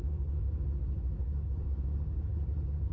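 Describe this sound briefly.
Pontiac GTO's LS V8 just after a cold start, heard from the driver's seat.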